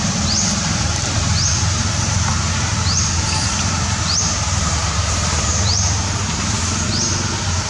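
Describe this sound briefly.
Outdoor ambience.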